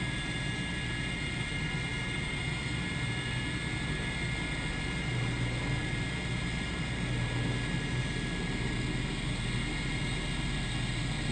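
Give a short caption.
Cabin noise of a Eurocopter EC120 Colibri helicopter in formation flight: a steady whine of several high tones over a low rotor rumble that swells a little now and then.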